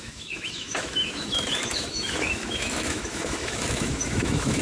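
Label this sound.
birds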